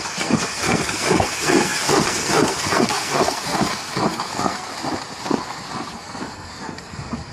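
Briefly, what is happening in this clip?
Horse trotting through a shallow stream.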